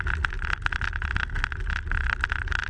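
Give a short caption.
Bicycle tyres rolling over packed snow, with a loud low rumble of wind buffeting the bike-mounted camera and frequent small rattling clicks.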